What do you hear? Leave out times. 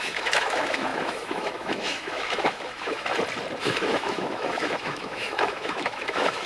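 A retriever dog swimming and wading through icy flooded timber. Water splashes and sloshes.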